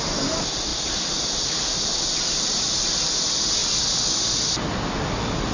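Outdoor ambience: a steady high hiss that starts about half a second in and cuts off abruptly about four seconds later.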